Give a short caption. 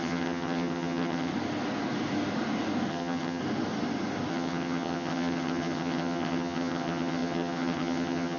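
Push-button electric hand dryer blowing steadily after a quieter stretch of rushing noise.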